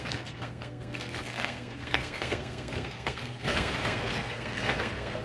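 Clear plastic wrapping crinkling and rustling as it is pulled off a gaming chair's backrest, louder about two-thirds of the way through.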